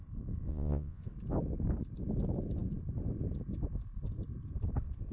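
Fishing reel clicking over and over while a hooked fish is fought on a bent rod, under heavy wind rumble on the microphone.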